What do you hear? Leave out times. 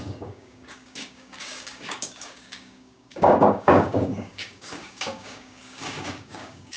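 Wooden mallet knocking a timber-framing chisel into a wooden beam to clean out a slot.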